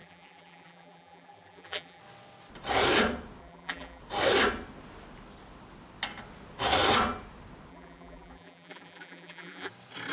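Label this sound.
file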